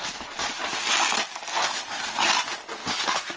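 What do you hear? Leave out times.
Cardboard shipping box being opened by hand, its flaps scraping and the bubble wrap inside crinkling as bubble-wrapped picture frames are pulled out. Irregular rustling with many sharp crackles.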